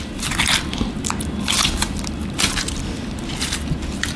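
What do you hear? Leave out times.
Hands squeezing and kneading a putty-like shimmer slime (Elmer's Neon Shimmer), giving irregular sharp little pops and crackles.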